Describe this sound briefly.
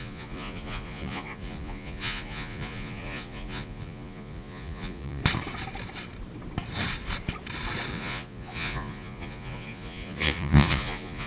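Water sloshing against a drifting boat's hull.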